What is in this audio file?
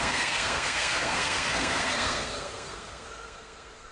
Train passing level crossing
Passage d'un TGV Inoui avec bruit des barrières automatiques. Amusez-vous à compter avec vos oreilles le nombre de wagons (ou voitures) de ce TGV.
Les commentaires sont aussi les bienvenus :-)
Passage of a TGV Inoui (high speed french train) with the noise of automatic barriers. Have fun counting with your ears the number of wagons on this TGV.
Want to support this sound project?
Many many thanks